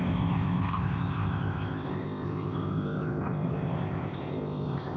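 Small engine running steadily at an even pitch, a low hum with a fast regular pulse.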